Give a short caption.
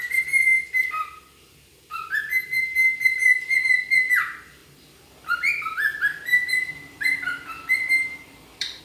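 Grey (wild-type) cockatiel whistling. It gives three phrases of short notes stepping upward to a long held whistle.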